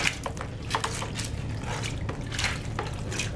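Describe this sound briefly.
Splashing and slapping in shallow muddy water as hands scoop up stranded catfish and small fish.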